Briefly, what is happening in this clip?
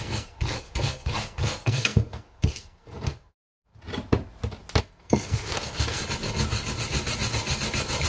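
Wire brush scrubbing rust off a steel brake caliper bracket in rapid back-and-forth strokes, in bursts with short pauses.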